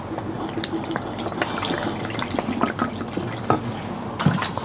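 Soy sauce pouring in a thin stream from a plastic bottle into a glass bowl of sauce, trickling and splashing, with a few light knocks near the end.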